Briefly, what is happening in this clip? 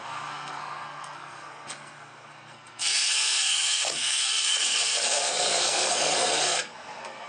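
Cordless angle grinder converted to a chainsaw, its chain running and cutting into a tree branch in bursts.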